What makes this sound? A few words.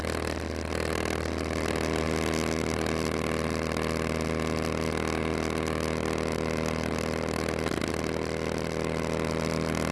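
aircraft engine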